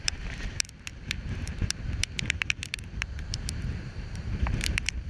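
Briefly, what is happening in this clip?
Heavy storm surf breaking on a rocky shore, a low steady rumble with wind buffeting the microphone. Many sharp ticks are scattered through it.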